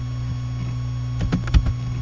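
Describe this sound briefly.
Scattered keystrokes on a computer keyboard over a steady electrical hum.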